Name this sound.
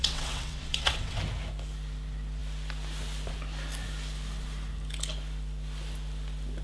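LEGO bricks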